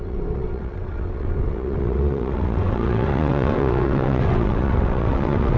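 Car engine pulling away, rising in pitch and getting steadily louder as it accelerates.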